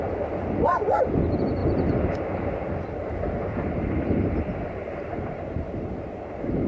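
A passenger train runs away along the track with a steady rumble. A dog barks twice, quickly, about a second in, louder than the train.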